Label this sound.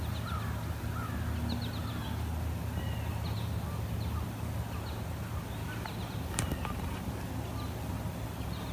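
birds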